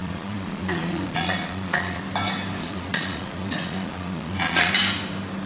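A metal fork clinking and scraping against a stainless steel mixing bowl as beaten egg is scraped out into a sieve: a quick, irregular run of sharp clinks lasting about four seconds.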